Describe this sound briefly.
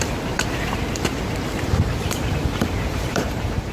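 Hatchet chopping into the trunk of a standing tree.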